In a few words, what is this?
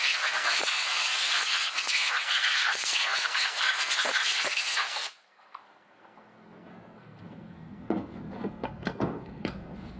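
air spray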